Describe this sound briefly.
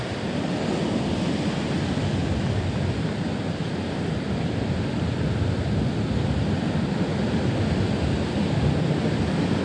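Ocean surf washing steadily against the shore, with wind rumbling on the microphone.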